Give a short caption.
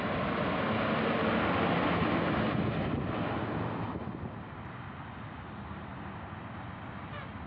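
Road traffic.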